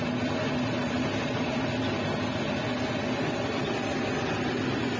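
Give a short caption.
A steady mechanical hum with a low rushing noise underneath, like a running fan or motor, holding an even level throughout.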